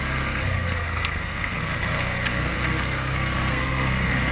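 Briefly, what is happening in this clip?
Quad bike (ATV) engine running steadily while riding over a snowy track.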